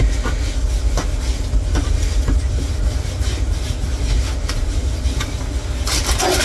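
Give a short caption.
Light handling noises.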